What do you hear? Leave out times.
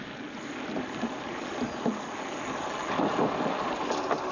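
Wind rushing over the microphone of a moving bicycle, with tyre and ride noise.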